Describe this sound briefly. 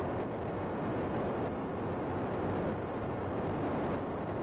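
Steady rushing noise of a Parrot Disco fixed-wing drone in fast cruising flight: airflow with the electric pusher motor running.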